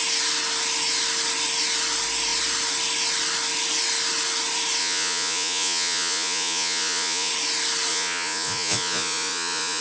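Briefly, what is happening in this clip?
A few light clicks of handling.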